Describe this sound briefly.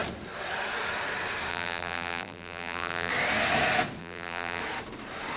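Electric wheel drive motors of a six-wheeled lunar mining robot whining as it drives and turns.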